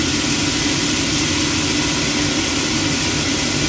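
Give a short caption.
Shoe-repair finishing machine running steadily, its motor and spinning wheels going as a shoe is held against the roughing wheel to scuff the sole area for gluing.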